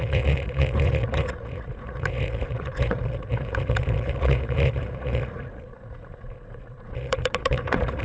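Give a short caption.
Mountain bike ridden fast down a dirt and gravel forest trail, heard from a camera riding along: wind rumbling on the microphone, tyres crunching over the ground, and the bike and mount rattling and knocking over rough spots.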